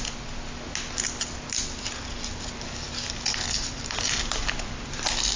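Paper-and-foil wrapper of a small roll of Charms hard candies being picked and peeled open by hand: faint, scattered crinkles and small ticks, busier near the end.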